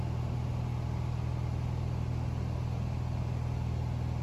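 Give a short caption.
Cessna light aircraft's piston engine and propeller running at a steady cruise, a loud low drone heard inside the cabin.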